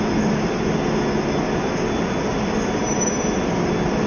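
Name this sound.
subway train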